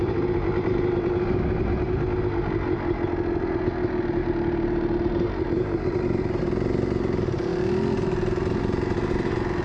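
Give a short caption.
Two-stroke dirt bike engine running at a steady pitch.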